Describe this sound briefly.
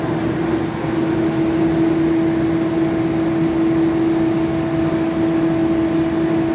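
Scania P270 street sweeper truck working, its diesel engine and sweeping gear running with a steady whine over a constant hiss of brushing on the road.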